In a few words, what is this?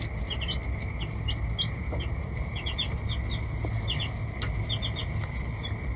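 chick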